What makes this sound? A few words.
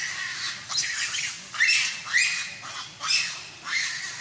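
monkey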